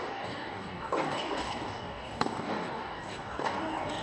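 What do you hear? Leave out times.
Tennis balls struck hard by a racket and bouncing on an indoor hard court.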